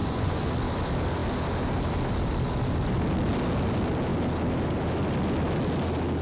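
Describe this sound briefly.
Bass boat's outboard motor running at speed, a steady engine drone under rushing wind and water noise.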